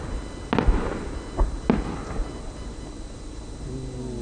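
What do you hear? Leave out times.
Fireworks.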